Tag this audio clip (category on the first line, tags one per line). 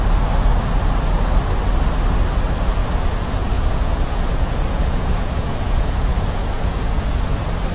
Soundscapes > Nature
soundscape
alice-holt-forest
natural-soundscape
meadow
raspberry-pi
field-recording
nature
phenological-recording